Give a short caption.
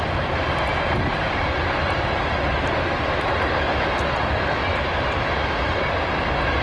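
Steady rumble of a Norfolk Southern freight train's cars rolling past on the rails, unbroken throughout.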